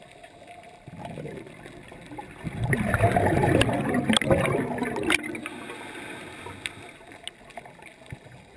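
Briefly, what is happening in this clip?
Scuba regulator exhaust bubbles underwater.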